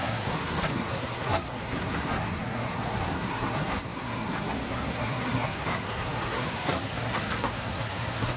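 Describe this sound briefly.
Toy train running along its track, heard from an open carriage: a steady low rumble with scattered sharp clicks of the wheels and couplings.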